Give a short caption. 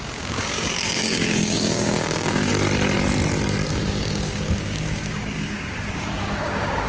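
A motor vehicle passing close by on the road.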